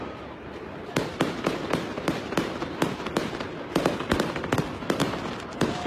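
Fireworks going off overhead: a dense, irregular run of sharp pops and crackles, several a second, without letup.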